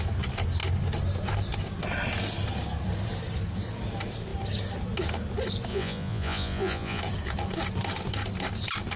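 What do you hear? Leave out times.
Hand tools and small metal parts clicking and tapping at irregular intervals while throttle-body screws are undone.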